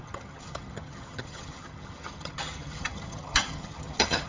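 Metal spatulas clinking and scraping on a flat-top griddle as cooked vegetable egg pancakes are cut and stacked, with light scattered ticks and then a few sharp metal clinks in the last second or so.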